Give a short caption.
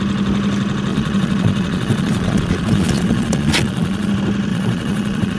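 Outboard motor of an inflatable boat running steadily at low trolling speed, a constant low hum.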